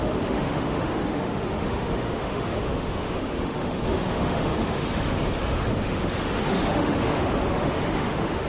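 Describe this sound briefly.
Ocean surf rushing and breaking on the shore, with wind buffeting the microphone.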